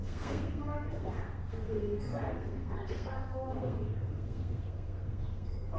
Long ambient in a quiet station.
Recorded as I slowly wander around the station on a quiet day. Workmen are refurbishing the old victorian canopy over the platform. A few people talk. 2 trains arrive and leave.
MixPre 6 II with 2 Sennheiser MKH 8020s
Worcestershire, England, United Kingdom, 8 June 2022